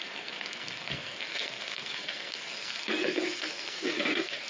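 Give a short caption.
Pork slices sizzling hard in a wok over a wood fire.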